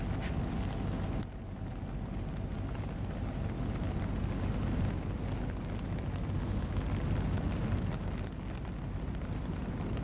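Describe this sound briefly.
Kobelco hydraulic excavator running at a demolition site, its engine rumbling under a steady wash of rain and wind noise.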